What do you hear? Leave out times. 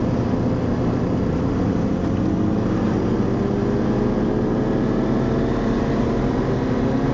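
KTM RC200 single-cylinder engine running at road speed, with wind noise; its pitch rises and falls with the throttle.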